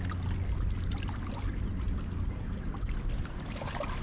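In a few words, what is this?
water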